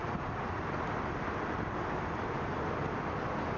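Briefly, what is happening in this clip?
Steady vehicle noise with a few faint light clicks.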